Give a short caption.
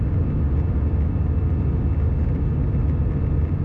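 Airbus A319 cabin noise heard from a window seat over the wing: the steady low roar of the engines and airflow, with a faint high whine.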